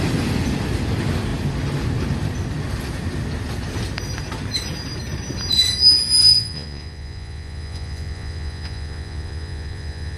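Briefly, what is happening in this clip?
Passenger train on the Death Railway running with a steady low rumble.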